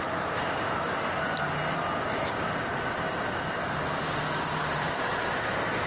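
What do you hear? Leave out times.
Amtrak California Zephyr passenger train rolling slowly through a rail yard, heard from a distance as a steady rumble within a continuous wash of outdoor noise.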